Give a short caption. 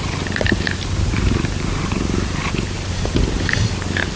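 Domestic cat purring close to the microphone, with scattered small clicks and rustles.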